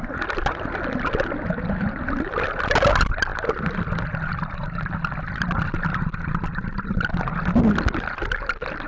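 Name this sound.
underwater water noise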